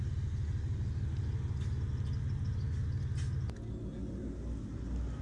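Lowered pickup trucks driving slowly past, their engines and exhausts making a loud low rumble. The rumble drops suddenly about three seconds in and changes again near the end.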